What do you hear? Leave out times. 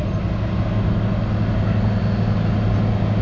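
Diesel engines of large farm tractors running steadily under load while pushing and packing chopped corn silage on a pile.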